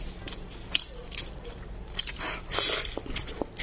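Close-miked eating sounds: a person biting and chewing soft, sauce-coated braised pork elbow, with scattered sharp mouth clicks that thicken into denser chewing noise about two and a half seconds in.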